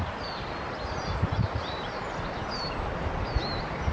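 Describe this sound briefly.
Outdoor ambience with several birds singing: a scattered run of short, high chirps and whistles over a steady background hiss.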